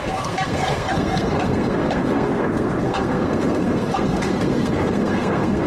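Marching band drumline clicking sticks to keep a steady marching tempo, about three sharp clicks a second, over a steady rush of wind on the microphone.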